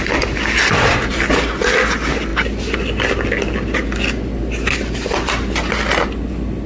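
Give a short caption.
Paper and packaging rustling and crinkling in irregular bursts as a paper envelope of dog pills is handled, with scattered small clicks and taps.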